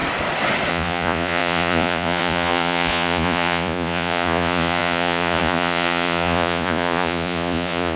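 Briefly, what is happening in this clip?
Wind blowing on the microphone over rough, choppy sea, with waves breaking and a sailboat's bow wash churning through the water.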